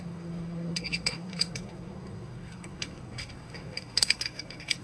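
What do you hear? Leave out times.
Steel combination and ratcheting wrenches clinking against each other and against the nut and bolt of a harmonic balancer installer as it is turned to press the damper pulley onto the crankshaft. The clinks come irregularly and in small clusters, over a steady low hum.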